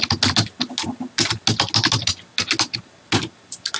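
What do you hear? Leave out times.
Typing on a computer keyboard.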